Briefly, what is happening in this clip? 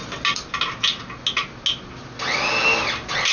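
Commercial dough mixer's motor running steadily, its dough hook churning batter in a steel bowl.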